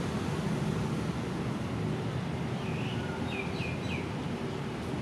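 Steady outdoor background noise with a few short, high bird chirps about three to four seconds in.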